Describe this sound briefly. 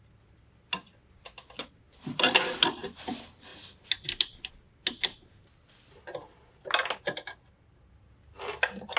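Irregular small metallic clicks and clinks.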